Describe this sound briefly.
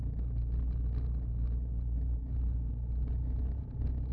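Yamaha Rhino 700 FI's single-cylinder engine running steadily under load as the side-by-side wades through deep water.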